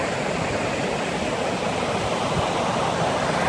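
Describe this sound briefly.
Shallow river rapids: water rushing and splashing over rocks in a steady, unbroken noise.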